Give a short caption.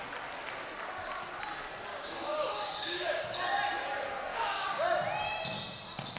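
Basketball gym during a game: a basketball bouncing on the hardwood court under a mix of crowd and player voices echoing in the hall.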